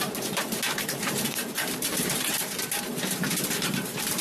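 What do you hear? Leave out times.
Graupel and small hail pelting down in a dense patter of sharp clicks.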